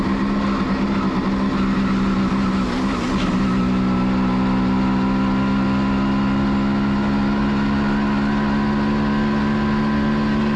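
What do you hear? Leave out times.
1989 Kawasaki B1's single-cylinder two-stroke engine running at a steady cruise under way, with wind and road noise on the microphone.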